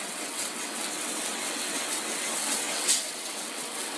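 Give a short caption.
Crossley stationary gas engine turning over on its big flywheels.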